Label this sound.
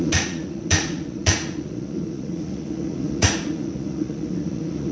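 hammer on anvil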